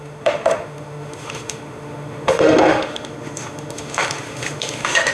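White spatula scraping thick cashew cream sauce out of a blender jar and into a stainless steel bowl, with scattered taps and knocks; the loudest comes about two and a half seconds in. A faint steady hum runs underneath.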